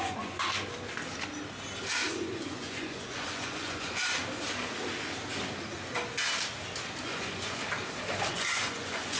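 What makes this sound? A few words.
pigeons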